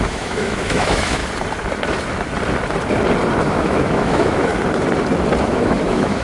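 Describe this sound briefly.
Steady wind noise on the microphone over sea water washing around a small boat on choppy open water.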